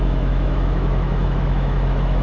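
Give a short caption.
Diesel semi-truck engine idling: a steady, even low rumble.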